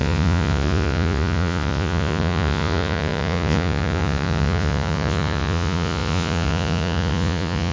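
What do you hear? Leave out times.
Steady rumble of road traffic passing on a bridge.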